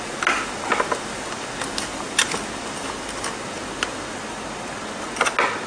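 Irregular light clicks and ticks as a soldering iron tip and copper solder wick are pressed and moved over a circuit board's solder pads during desoldering. The sharpest clicks come about half a second in and about five and a half seconds in.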